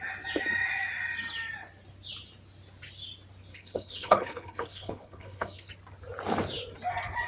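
A rooster crowing twice, each crow about two seconds long, one early on and one near the end. Light clicks of wire being handled come in between.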